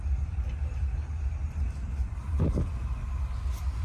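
Wind buffeting the microphone outdoors: a steady low rumble, with one short dull thump a little past halfway.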